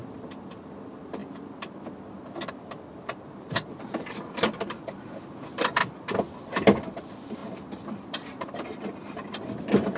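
Plastic clicks and rattles of a wiring connector being unplugged and plugged in behind a car's dashboard screen, with hands handling the cables and trim: scattered sharp clicks, the loudest about three and a half seconds in.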